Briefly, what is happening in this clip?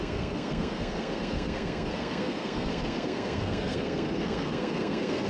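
Ocean surf washing and breaking over shoreline rocks, with wind buffeting the microphone.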